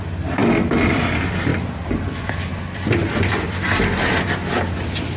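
Handling noise: two sharp knocks about half a second in, then scattered clicks and rustling of things being moved, over a steady low hum.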